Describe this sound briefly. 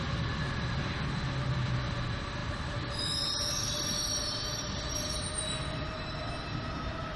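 Berlin U-Bahn HK-type train running into an underground station: heavy rumble of wheels on rails with a slowly rising electric whine.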